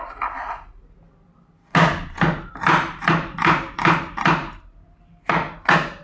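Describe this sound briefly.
Chef's knife chopping shallots, garlic and red chillies on a plastic cutting board.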